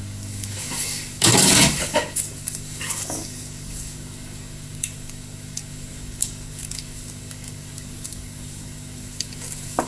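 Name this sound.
heat gun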